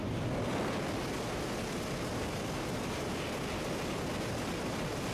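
Tokaido Shinkansen high-speed train crossing a steel girder bridge directly overhead: a loud, steady rush of wheel, rail and bridge noise that comes in suddenly and holds.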